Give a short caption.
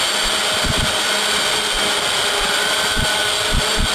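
Multirotor drone's electric motors and propellers buzzing steadily, the pitch wavering slightly, with irregular low thumps of wind on the microphone.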